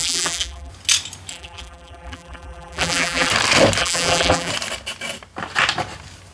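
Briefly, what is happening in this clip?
Loose plastic Lego bricks clattering as they are rummaged by hand and dropped into a cardboard box, in irregular bursts with short pauses between.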